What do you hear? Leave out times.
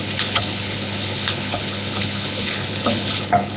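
Sausage chunks sizzling steadily in oil in a frying pan.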